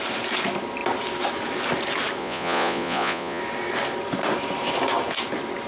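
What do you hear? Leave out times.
Soaking-wet towels squelching and dripping as they are pushed down into the spin basket of a Panda B45 twin-tub washer.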